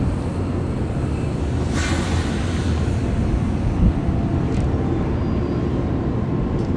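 A diesel-hauled commuter train running on the rails with a steady rumble, and a brief hiss about one and a half seconds in.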